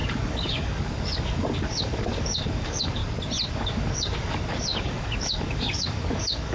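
Newly hatched ducklings peeping. From about a second in, one loud peep that falls in pitch repeats about twice a second, over fainter peeps from the rest of the brood.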